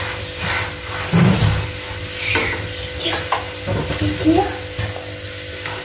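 A nylon spatula pressing and scraping a wheat-flour dosa on a nonstick frying pan, with a light sizzle from the cooking batter. The spatula strokes come as a run of short scrapes and taps, the loudest about a second in, over a faint steady hum.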